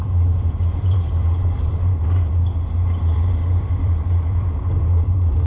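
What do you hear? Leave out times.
Steady low drone of a vehicle engine with road noise, held at an even pitch and level throughout, with faint scattered clicks and rattles above it.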